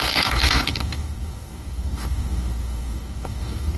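Handling noise: a quick burst of light clicks and clattering about a quarter-second in, lasting about half a second. A few faint single clicks follow over a low steady hum.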